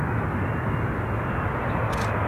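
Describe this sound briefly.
KLM Boeing 787-9 Dreamliner on short final with its two GEnx turbofans at approach power.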